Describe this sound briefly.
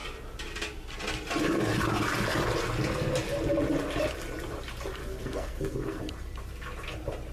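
Hot water poured out of a saucepan into a stainless steel sink drain, draining boiled eggs.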